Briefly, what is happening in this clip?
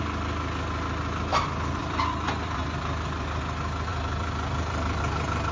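Sonalika tractor's diesel engine running steadily, with a steady high whistle over the engine note from its turbo.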